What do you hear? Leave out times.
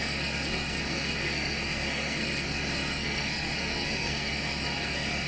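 2012 LML Duramax 6.6-litre V8 turbo-diesel idling steadily through a 5-inch straight-pipe exhaust with an 8-inch axle-dump tip, still warming up after a cold start in below-freezing weather.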